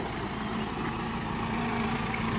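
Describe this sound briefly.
Massey Ferguson 375 tractor's four-cylinder diesel engine running as it tows a trolley over dirt.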